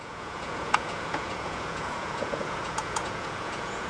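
Steady room hiss with four or five light, sharp clicks scattered through it, from a computer mouse being clicked.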